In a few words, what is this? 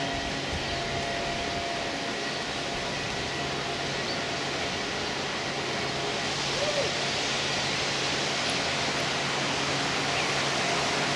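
river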